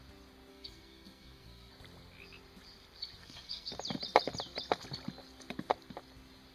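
A hooked trout splashing and thrashing at the water's surface as it is reeled in: a burst of splashes starting about three and a half seconds in and lasting nearly three seconds.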